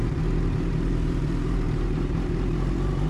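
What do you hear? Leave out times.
Kawasaki Ninja H2's supercharged inline-four engine running steadily at low revs, with no revving.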